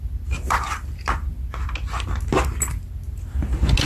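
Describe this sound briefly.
Papillon puppy gnawing and tugging at an electric cable on a bedsheet: irregular small clicks and rustles.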